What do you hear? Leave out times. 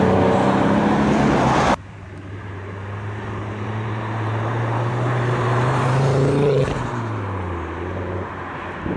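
Performance cars accelerating hard away one after another, their engines revving and exhausts loud, the pitch rising through each gear.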